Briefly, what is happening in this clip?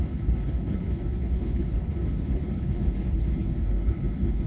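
Airliner cabin noise after landing, heard from inside the cabin: a steady low rumble from the engines and airflow, with two faint steady whining tones above it.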